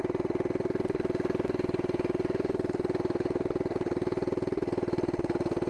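Mini bike's small single-cylinder engine idling steadily with a fast, even pulse.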